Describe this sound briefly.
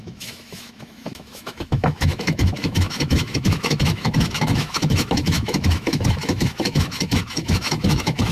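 Sanding along the edge of a wooden bench in three long stretches of rapid back-and-forth strokes, with short pauses between them.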